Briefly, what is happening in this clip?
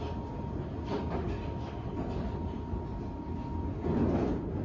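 Inside a London Underground Central line train: a steady rumble of the car on the rails under a constant high whine.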